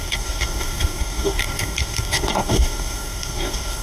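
Small 3D-printed plastic parts of a 1/64-scale model header clicking and tapping as the reel is test-fitted into its arm. The clicks are light and irregular, with a sharper click about two and a half seconds in.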